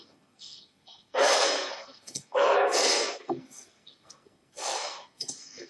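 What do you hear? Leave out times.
A person breathing in and out close to the microphone.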